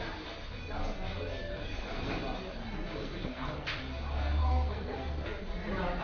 中華人民共和國上海黃浦區 - In the restaurant
from Laoximen Station to South Xizang Road Station, Binaural recordings, Zoom H6+ Soundman OKM II